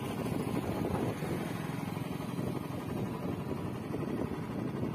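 Motorcycle engine running steadily as the bike cruises.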